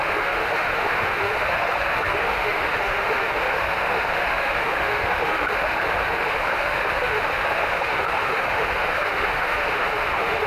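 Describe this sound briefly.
Small forest stream running in a low cascade over mossy rocks: a steady rush and splash of water.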